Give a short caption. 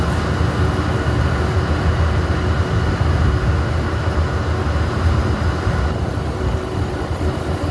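Steady low rumble with a constant machine-like hum.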